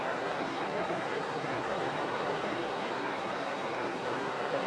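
Steady rushing noise of a narrow-gauge excursion train in motion, heard from an open passenger car: the wheels running on the rails and air moving past, with no distinct knocks or rail-joint clicks.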